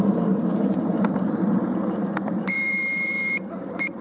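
Miniature railway train running close past: a rumble of wheels on the rails with sharp clicks at the rail joints, fading toward the end. About two and a half seconds in, a high steady beep-like tone sounds for about a second, then once more briefly.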